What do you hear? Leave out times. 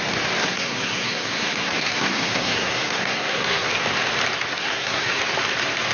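HO-scale model freight train running on the layout track: a steady hiss of wheels and motors that grows louder as the cars pass close by.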